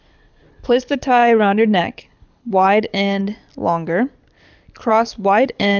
Speech > Solo speech
A simple and clear guide on tying a basic necktie knot. Great for formalwear tutorials, school projects, or style videos. Script: "Place the tie around your neck, wide end longer. Cross wide end over narrow. Bring wide end up through the neck loop, then down through the front knot. Tighten and adjust. Looking sharp!"